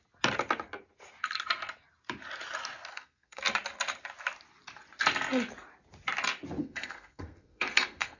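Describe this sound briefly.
Hard plastic hexagonal blocks of a tabletop ice-breaking game clicking and clattering as they are set back into the game's plastic frame, in irregular bursts of rapid clicks.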